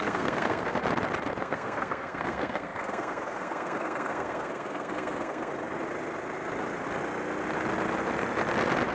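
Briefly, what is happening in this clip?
Go-kart engine running hard at racing speed, its pitch climbing several times as the kart accelerates, under heavy rushing wind and road noise on the onboard microphone.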